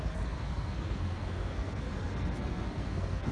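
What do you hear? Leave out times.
Steady outdoor city ambience dominated by a low rumble of road traffic.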